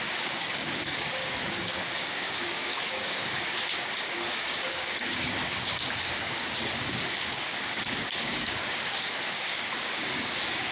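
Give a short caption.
Steady rain falling onto puddles and wet surfaces, with scattered sharp ticks of single drops striking.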